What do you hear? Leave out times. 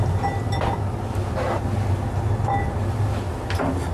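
Light knocks and clinks as cut long beans are handled in a ceramic bowl.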